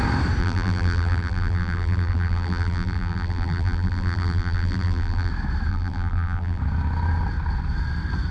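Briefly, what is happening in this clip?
Harley-Davidson FXDLS Low Rider S V-twin engine running steadily under way.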